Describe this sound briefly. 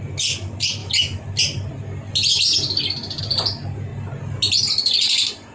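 Caged lovebirds chirping: a steady string of short, sharp, high chirps with bursts of busy chatter.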